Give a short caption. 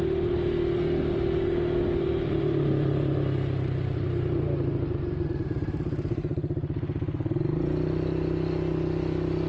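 A motor vehicle engine running at steady revs.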